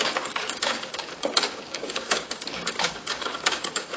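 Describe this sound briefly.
Dense, irregular clicking and ticking from a slowly turning bicycle's chain, chainrings and crank.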